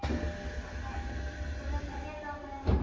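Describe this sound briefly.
Sliding passenger doors of a Tokyo Metro 13000-series subway car opening at a station.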